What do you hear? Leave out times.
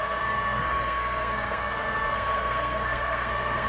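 Electric mixer switching on and beating chocolate frosting.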